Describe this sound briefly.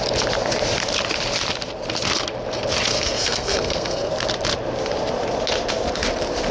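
Rustling and scattered crackling clicks of clothing and handling on a body-worn camera's microphone, over a steady hum.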